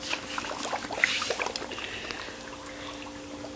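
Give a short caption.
Dry ice bubbling in hot water in a cup.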